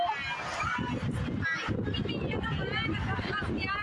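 Several women talking at once in lively overlapping chatter; a voice holding a high drawn-out note breaks off just after the start.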